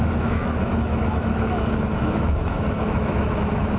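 Steady engine and road noise of a moving vehicle, a low rumble under a constant engine hum.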